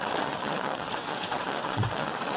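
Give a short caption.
Rain pattering on glass, heard from inside a car: a steady hiss of many small drop ticks.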